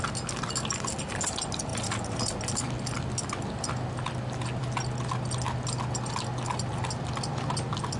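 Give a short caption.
A greyhound gnawing and crunching a raw turkey leg.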